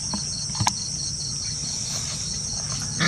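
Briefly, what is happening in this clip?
Steady pulsing chorus of crickets.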